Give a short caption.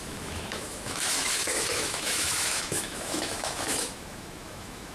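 Foil trays and tins of cat food clicking as they are handled and set down, with packaging rustling and crinkling in bursts.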